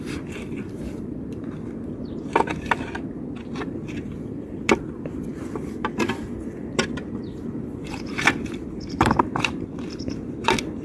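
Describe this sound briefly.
Metal shovel blade digging into stony soil, scraping and crunching with sharp clinks as it strikes the stones, about eight strikes at irregular intervals.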